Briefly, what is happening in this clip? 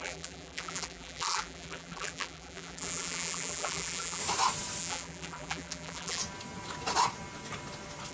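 Hand saddle stitching of vegetable-tanned leather.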